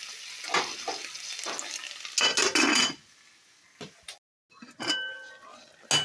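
Shell-on shrimp sizzling as they brown in a metal pot, a wooden spatula stirring and knocking against the pot, with a loud clatter about two seconds in. The sizzling falls away a moment later, and a couple more knocks come near the end.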